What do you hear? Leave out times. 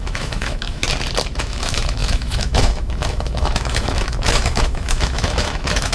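Paper bag being crinkled and crumpled: a dense, continuous crackle full of sharp snaps.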